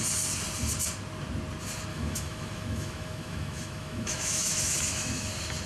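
Felt-tip marker rubbing across flipchart paper in a series of drawing strokes, with a longer stroke about four seconds in, over a low steady room rumble and a faint steady hum.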